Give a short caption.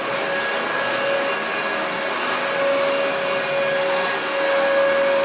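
Vacuum cleaner running steadily.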